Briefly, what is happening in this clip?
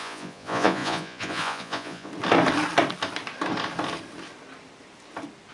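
Hands kneading a large ball of yeast dough with raisins for Easter paska on an oilcloth table cover.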